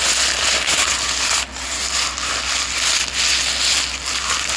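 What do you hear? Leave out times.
Paper bag being crinkled and crushed by hand.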